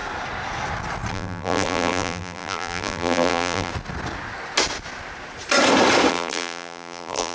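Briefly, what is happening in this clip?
Polaris Trail Boss 250's two-stroke engine being pull-started by hand on its recoil rope.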